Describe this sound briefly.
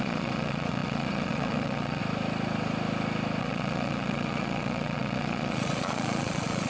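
A steady engine drone runs throughout.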